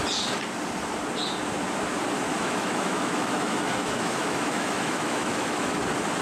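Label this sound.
background noise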